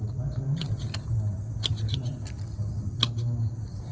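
Pruning shears snipping the twigs of a ficus bonsai: several sharp, separate cuts, the loudest a little before the end, over a steady low hum.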